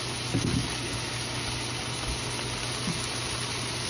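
Diced potatoes frying in oil in a skillet: a steady, even sizzle, with one short knock about half a second in.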